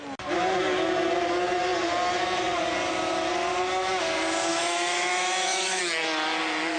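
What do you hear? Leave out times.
Drag-racing ATV engine revving hard and held at high revs during burnouts, its pitch wavering up and down, with tyre spin under it. The sound breaks off abruptly several times.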